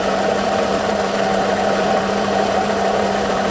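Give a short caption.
Metal lathe running at a steady speed, turning a large disc-shaped workpiece.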